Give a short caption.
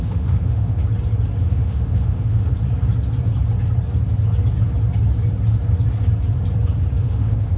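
Steady low hum of running equipment in a small room, even throughout, with a faint hiss above it and no sudden sounds.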